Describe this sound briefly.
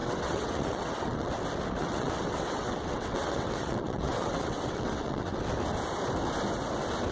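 Moving passenger train heard from an open carriage door.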